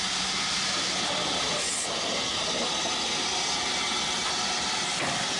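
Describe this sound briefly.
Southern Railway U-class 2-6-0 steam locomotive drawing a freight train in and slowing.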